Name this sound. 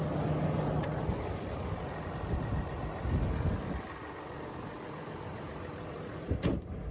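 diesel engine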